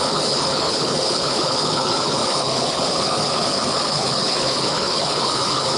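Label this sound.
propane torch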